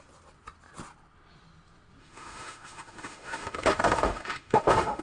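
Small cardboard Funko mystery box handled and shaken, a few faint clicks and then, about three and a half seconds in, a quick run of sharp knocks and rustles as the box and the vinyl figure inside it rattle.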